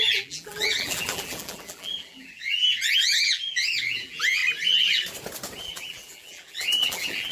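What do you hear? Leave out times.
A flock of cockatiels chirping constantly in short, repeated calls.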